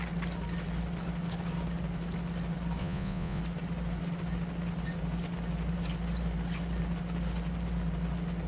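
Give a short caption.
Steady low electrical-sounding hum with a low rumble under it, and faint scattered clicks and ticks throughout.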